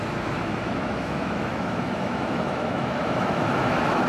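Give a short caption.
Road traffic at a bend.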